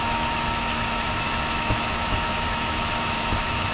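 Steady background hiss with a faint constant electrical whine of several high steady tones, typical of a low-quality computer or webcam microphone picking up its own noise. There is one faint soft knock about two seconds in.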